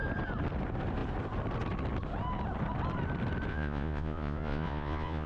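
Mack Rides roller coaster train running through its inversions, the wheels rumbling on the steel track under heavy wind rush over the microphone, with riders screaming near the start, in the middle and again near the end.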